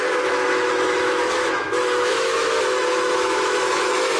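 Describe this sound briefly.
Steam whistle of Milwaukee Road 261, a 4-8-4 steam locomotive.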